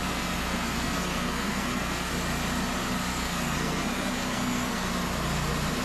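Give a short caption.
Hydraulic portable sawmill's engine running steadily.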